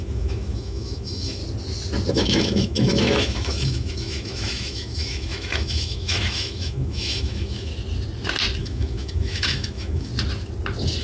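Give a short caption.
Sheets of paper being handled, folded and creased by hand, with scattered short rustles and crinkles and a few sharp taps.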